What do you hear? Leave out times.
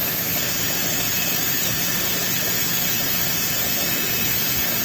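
Haas VF-0E CNC vertical mill running a program, its spindle milling a block clamped in a vise, heard as a steady hiss with a faint low hum.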